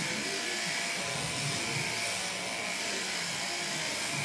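Sheep-shearing machine handpiece, driven from an overhead shearing plant, running steadily as its cutter slides back and forth over the comb through a lamb's fleece.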